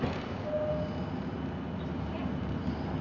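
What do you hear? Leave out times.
Restored mid-century electric streetcar running, heard from inside the car: a steady rumble of wheels on the rails.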